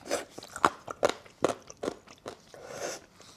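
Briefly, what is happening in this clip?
A person biting and chewing close to the microphone while eating stewed lamb pulled off the bone by hand.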